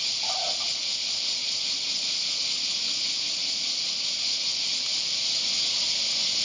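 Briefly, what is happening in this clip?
Steady chorus of cicadas, a dense high hiss.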